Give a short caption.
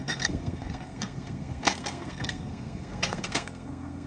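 Tata Hitachi ZX33U mini excavator's diesel engine running steadily while it digs, with frequent sharp clanks and knocks from the bucket and arm linkage as the bucket scrapes and strikes the soil.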